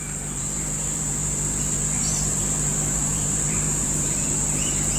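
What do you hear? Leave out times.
Steady high-pitched hiss over a low hum, with a few faint light taps from hands pressing a small bracket against a machine casting.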